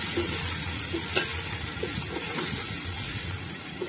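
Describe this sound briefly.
Onions and garlic-ginger paste sizzling steadily in hot ghee in a large metal pot while a spatula stirs and scrapes through them, roasting the masala.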